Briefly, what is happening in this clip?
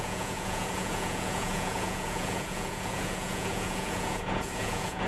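Compressed-air paint spray gun hissing steadily as it sprays, the hiss cutting out briefly a few times, over a steady low hum.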